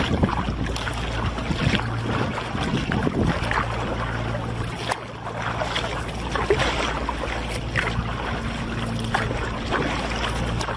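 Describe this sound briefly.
Water splashing and dripping from a sea kayak's paddle strokes, with water lapping along the hull in irregular small splashes. A steady low wind rumble on the microphone runs underneath.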